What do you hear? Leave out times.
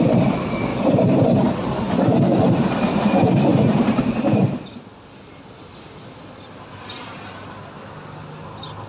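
Trains running on the line.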